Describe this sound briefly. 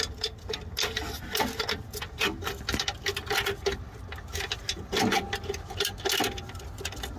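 Irregular small metallic clicks and taps of bolts and the crankcase oil separator housing being handled and threaded in by hand on a truck's diesel engine.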